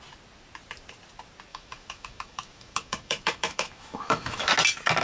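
Stiff paper card being handled and tapped: a run of light clicks and taps that grow quicker and louder about three seconds in, then a short paper rustle near the end, as loose embossing powder is shaken about on the folded card.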